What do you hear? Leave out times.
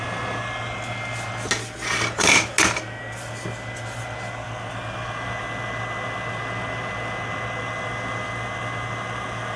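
Soldering work on a TV power board while a diode is replaced: a steady low electrical hum with faint thin whines over it, broken by a few sharp taps and clicks of tools.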